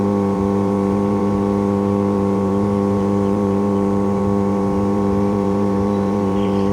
Morasko, campus of UAM univeristy - power station
recorded at the door of a power station. coarse buzz of a transformer. bird chirps echoing of a wall of a nearby building.
Poznan, Poland